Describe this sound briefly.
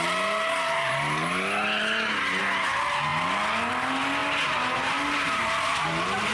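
BMW E36 3 Series drift cars sliding in tandem.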